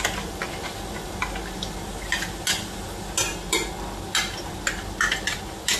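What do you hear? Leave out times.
Metal spoon clinking and scraping against a small cup while crushing and stirring a stock cube to dissolve it.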